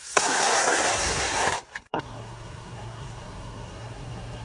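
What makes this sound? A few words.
hose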